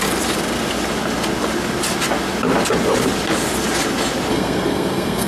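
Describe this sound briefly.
Washi tape being laid and smoothed onto a paper journal page: quiet, scattered clicks and paper rustles.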